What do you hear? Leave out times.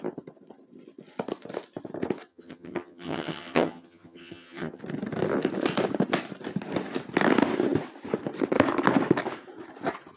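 Cardboard shipping box being torn open by hand: irregular ripping, crackling and knocks from packing tape and cardboard.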